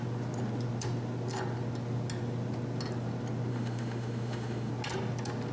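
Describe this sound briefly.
Irregular light metallic clicks and taps of a 4 mm Allen wrench turning the two screws of a metal water bottle cage on a bike frame, over a steady low hum.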